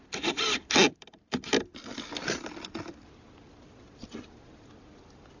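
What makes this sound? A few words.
scraping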